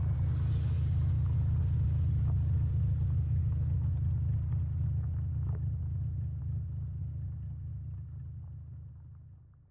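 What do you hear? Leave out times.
A small SUV driving up a gravel road and passing the camera.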